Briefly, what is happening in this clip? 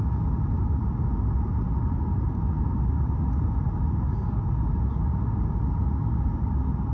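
Boeing 737-8 MAX cabin noise on final approach, from a window seat beside the CFM LEAP-1B engine: a steady deep rumble of engine and airflow with a steady whine above it.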